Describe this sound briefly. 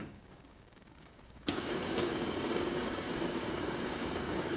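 Electric mini food chopper with a glass bowl, its motor whining steadily as the blades chop the contents.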